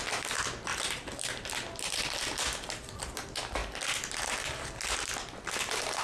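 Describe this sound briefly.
Plastic blind-bag packet crinkling as it is torn open and handled by hand, in a dense run of irregular crackles.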